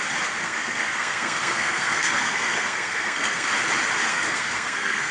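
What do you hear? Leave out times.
Steady rain falling onto standing floodwater and the leaves of the trees, an even hiss without a break.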